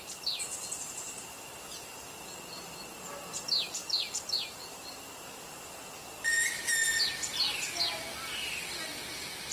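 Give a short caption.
Forest birdsong.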